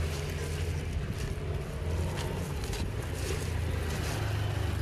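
Crispy banana chips being scooped by hand into a clear plastic bag, with faint crackling and plastic rustling, over a steady low rumble.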